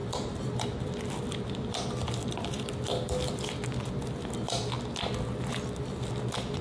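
Hand kneading and pressing freshly mixed clear slime, still foamy with air: sharp, sticky wet clicks and pops as it is squeezed and pulled, about a dozen at irregular intervals.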